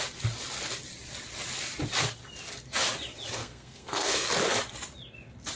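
Rustling of a georgette saree as it is handled, in several soft swishes lasting a fraction of a second to about a second each.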